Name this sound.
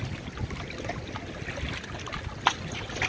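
lake waves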